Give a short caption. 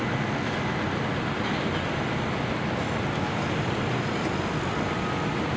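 Steady din of city street traffic and heavy construction machinery.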